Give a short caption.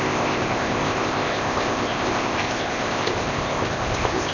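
River water running, a steady even rush with no change through the stretch.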